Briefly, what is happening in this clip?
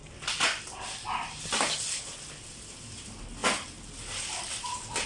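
Plastic packaging wrap crinkling and tearing in several short rustles as it is cut and pulled off a boxed part.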